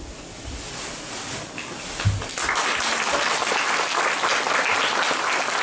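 Audience applauding, breaking out about two and a half seconds in, just after a short thump, and keeping up steadily.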